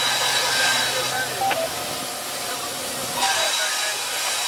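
GE AC4400CW diesel locomotive leading an intermodal train, engine running as it approaches, with a loud steady hiss over its low hum. The hiss eases about two seconds in and cuts back in sharply a second and a half later.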